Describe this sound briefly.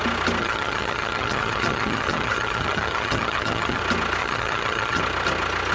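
A motor running steadily, with a thin steady whine over an even mechanical noise, starting suddenly.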